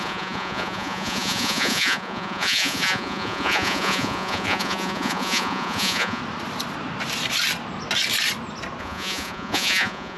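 A hand tool scraping over setting concrete in about a dozen short, irregular strokes, over a steady background hum.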